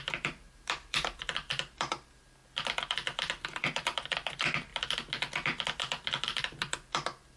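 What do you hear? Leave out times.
Fast typing on a KBDfans Tofu 65% aluminium mechanical keyboard with lubed (Krytox 205g0) Drop Holy Panda tactile switches, an aluminium plate and GMK keycaps: a dense run of keystrokes broken by a few short pauses.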